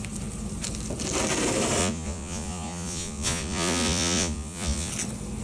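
Hands gripping and turning a large whole watermelon on a ridged metal surface: two scraping, rustling stretches of about half a second each, with a couple of light knocks.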